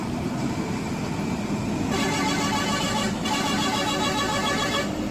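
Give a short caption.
Road traffic: a JCB backhoe loader's diesel engine running as it drives past, with vehicle horns sounding.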